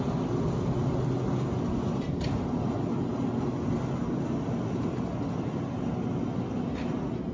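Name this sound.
backhoe loader engine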